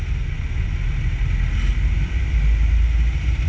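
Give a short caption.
Driving noise picked up by a camera on a car's front bumper: a heavy low rumble of wind buffeting and road noise.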